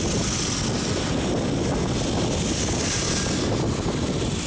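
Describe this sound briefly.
Steady low rumble of a car driving slowly, heard from inside the cabin.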